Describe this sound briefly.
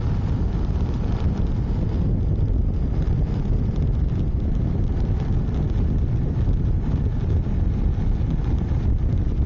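Wind buffeting the microphone of a camera on a moving motorcycle, with the ride's engine and road noise underneath: a loud, steady low rumble.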